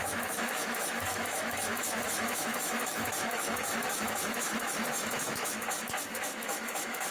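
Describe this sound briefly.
Automatic incense stick (agarbatti) making machine running, with a fast, even clatter as it feeds bamboo sticks through the paste head.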